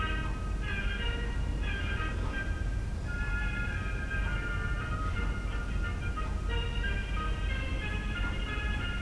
berlin, urban hospital - sleepless night
urban hospital, sleepless night, sound of a tiny radio, room neighbour's breath.
Berlin, Germany